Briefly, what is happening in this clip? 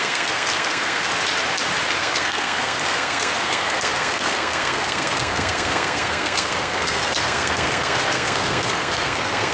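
Steady rain falling, a constant hiss of drops with scattered sharper ticks of single drops landing close by.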